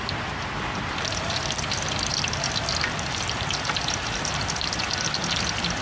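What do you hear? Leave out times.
Hot oil sizzling and crackling as sliced onions and spices fry in an aluminium pot, stirred now and then with a metal slotted spoon.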